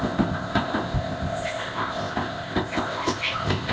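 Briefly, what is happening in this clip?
Kintetsu commuter train running, heard from inside the carriage: a steady rumble with the wheels clicking over rail joints.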